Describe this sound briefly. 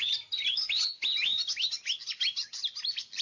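Malaysian pied fantail calling in a busy, agitated chatter.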